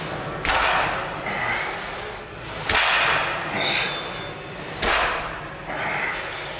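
Plate-loaded barbell knocking down onto the power rack's pins between rack-pull reps: three sharp thuds about two seconds apart, each followed by a brief noisy tail.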